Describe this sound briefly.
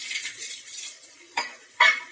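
Kitchen utensils clinking against cookware.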